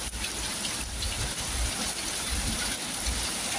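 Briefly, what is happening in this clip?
Heavy rain pouring onto a flooded street and parked cars: a steady, loud hiss, with occasional low rumbles.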